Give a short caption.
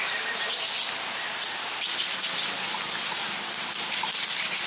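Hands pressing and patting wet clay onto a woven stick frame: soft scattered taps and rustles.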